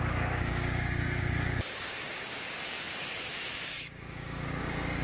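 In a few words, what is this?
air compressor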